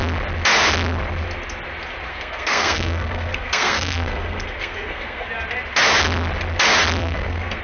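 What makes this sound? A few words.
pistol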